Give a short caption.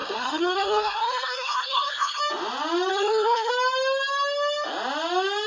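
Simplex 4100ES voice evacuation system sounding its slow-whoop alert tone through the alarm speakers.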